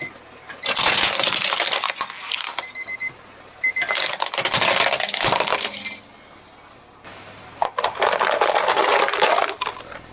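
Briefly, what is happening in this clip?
Small plastic toys and other objects crushed one after another under a car tyre.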